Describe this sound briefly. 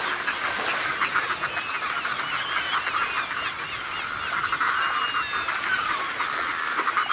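A large flock of fulmars and albatrosses squabbling over food on the water.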